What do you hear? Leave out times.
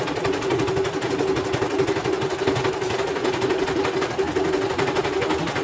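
CNY portable embroidery machine stitching a design: a steady, rapid clatter of the needle bar and hook, running without a break.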